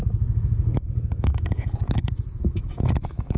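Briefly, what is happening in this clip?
Motor scooter engine idling with a fast, even beat.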